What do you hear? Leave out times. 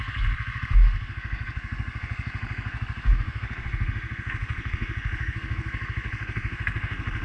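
CFMOTO CForce 500S ATV's single-cylinder engine running at low speed, with scattered thuds and clatter over rough trail.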